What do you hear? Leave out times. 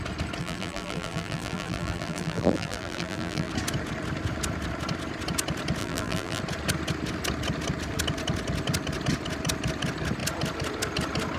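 Vintage stationary engines running steadily with a rapid, even beat.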